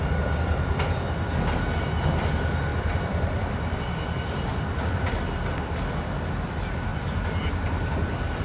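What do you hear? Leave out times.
Diesel locomotive hauling a train across a railroad bridge, a steady low rumble. A high insect trill repeats in regular pulses over it.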